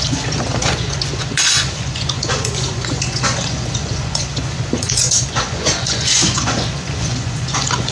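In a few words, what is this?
cutlery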